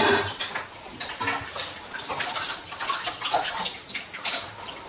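A stainless steel stock pot set down on the counter with one sharp clank and a short ring, followed by scattered light clicks and soft wet sounds of tomato pulp in a hand-cranked food mill.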